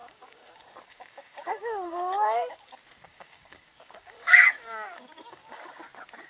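Backyard hens clucking as they crowd around scattered feed, with a drawn-out call about one and a half seconds in and one loud, harsh squawk about halfway through.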